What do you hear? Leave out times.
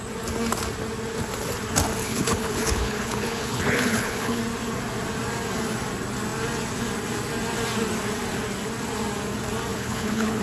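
Honeybees buzzing steadily as they fly in and out of a hive entrance.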